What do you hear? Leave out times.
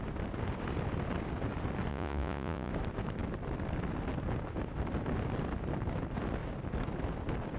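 Wind rushing over the microphone of a motorcycle at road speed: a loud, steady buffeting with the bike's running noise beneath it.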